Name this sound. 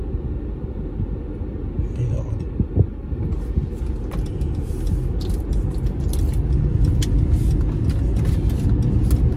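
car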